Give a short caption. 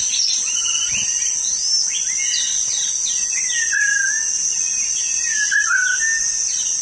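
White-rumped shama singing a varied string of whistled phrases and chirps, over a steady high-pitched drone.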